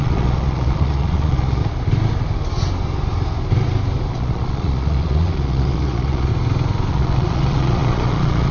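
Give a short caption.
The single-cylinder engine of a 2018 Husqvarna Svartpilen 401 runs steadily under way.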